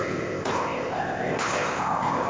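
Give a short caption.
Badminton rackets striking a shuttlecock in a rally.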